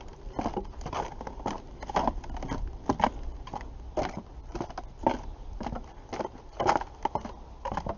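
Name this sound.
footsteps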